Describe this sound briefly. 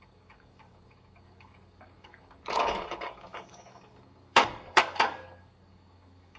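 Metal-on-metal hand-tool work on a steel machine skate.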